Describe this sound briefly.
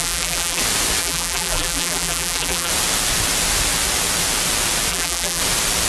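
Steady hiss of recording noise, a constant static with no tone in it. A few faint, brief low bumps rise above it.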